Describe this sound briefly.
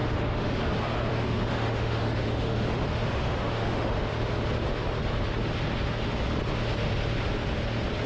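Motorboat engine running at a steady low hum while under way, with water and wind noise over it.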